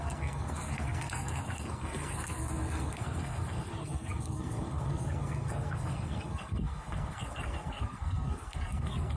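Backyard hens clucking softly while pecking at apple scraps in straw, over a steady low wind rumble on the microphone. A single thump about six and a half seconds in.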